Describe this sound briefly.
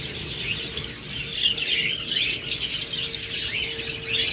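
Dense, continuous chirping and twittering of many small cage birds kept together.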